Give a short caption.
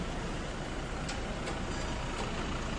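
Steady low rumble of workshop and vehicle background noise.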